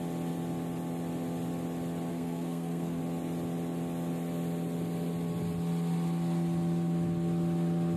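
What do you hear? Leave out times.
Small boat's engine running at steady cruising speed, a loud even drone over the hiss of rushing water and wind.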